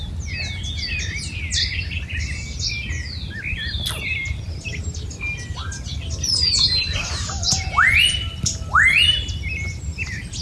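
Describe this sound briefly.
Dawn chorus: many birds chirping and trilling at once.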